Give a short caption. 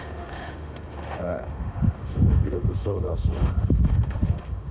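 Electric motors and gear trains of 1/24-scale SCX24 rock crawlers whining as they climb a slippery dirt slope. The whine comes in spurts that rise and fall with the throttle, with a few loud steady stretches that cut off suddenly.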